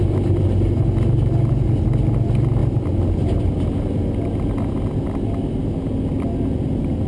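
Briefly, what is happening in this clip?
Honda S2000's four-cylinder engine running hard under load, heard from inside the car's cabin.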